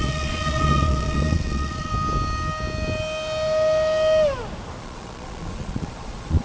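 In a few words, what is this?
RC airplane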